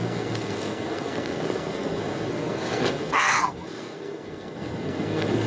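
A steady low motor hum that eases off for about a second and a half after four seconds in, then comes back. About three and a half seconds in there is a short vocal sound from a person.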